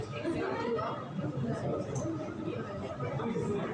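Indistinct chatter of several voices talking over one another, a class of students talking among themselves.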